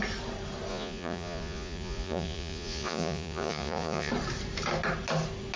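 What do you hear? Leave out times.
Spatula stirring rice and milk in a metal pot.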